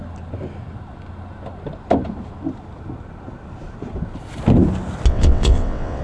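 Low steady hum of a car heard from inside the cabin, with a sharp click about two seconds in. Near the end come three or four loud thumps and knocks of a car door being opened and handled.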